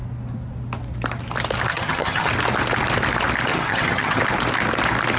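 An audience applauding: clapping starts about a second in, builds quickly, and holds steady.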